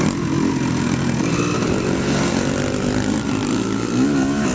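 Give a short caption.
Off-road motorcycle engine running while riding a trail, the throttle opening and closing so the engine pitch rises and falls.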